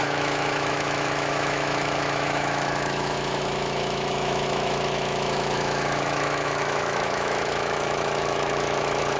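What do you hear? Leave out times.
Ridgid 7000-watt portable generator's engine running steadily on gasoline, with the natural gas conversion kit still installed.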